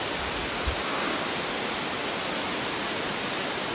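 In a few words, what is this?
insect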